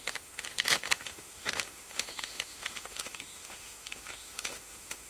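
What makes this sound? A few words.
plastic bag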